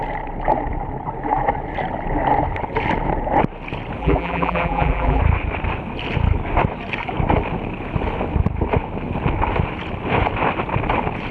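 Water rushing and spraying at the bow of a Topper Topaz sailing dinghy moving fast through chop, with frequent sharp slaps of spray and waves against the hull, and wind noise on the microphone.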